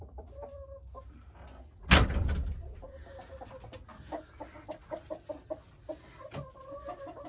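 Chickens clucking, many short repeated notes, with a single loud knock about two seconds in.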